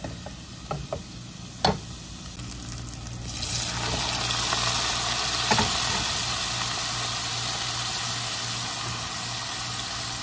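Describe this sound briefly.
Shrimp sizzling in hot oil in a nonstick pot while a wooden spatula stirs them, knocking and scraping against the pan in scattered sharp clicks.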